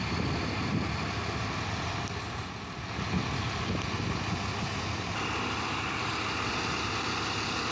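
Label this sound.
reversing alarm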